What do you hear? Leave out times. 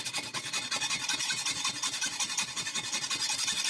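Hand sanding of a painted steel bike fork and frame with an abrasive pad: stretches of fast back-and-forth rubbing, broken by short silent gaps.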